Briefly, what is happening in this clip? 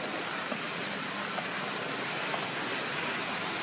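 Steady forest ambience.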